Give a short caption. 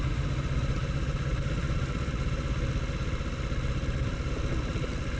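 Kawasaki Z650 motorcycle's parallel-twin engine running at low, steady revs while riding down an unpaved dirt road, its note slowly rising and falling. Occasional clatter comes from the bumpy surface.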